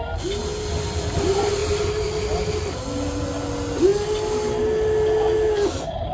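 Remote-control toy excavator's small electric motors whining in spurts of one to two seconds, starting and stopping over and over, with the pitch stepping between motors as the boom lifts, the cab swings and the arm lowers.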